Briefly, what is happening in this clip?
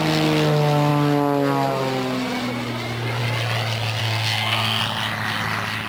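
Aerobatic propeller biplane's engine running hard overhead.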